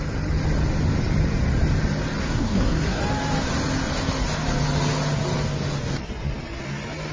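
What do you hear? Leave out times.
Diesel tipper truck engine labouring under load as it drives through a shallow river, its pitch stepping up and down with the throttle.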